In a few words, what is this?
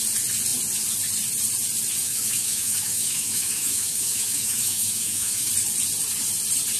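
water tap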